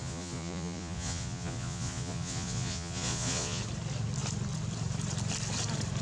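Outdoor ambience with a steady low hum and scattered soft rustles and crackles, from long-tailed macaques moving about and handling food and leaves on a gravel road.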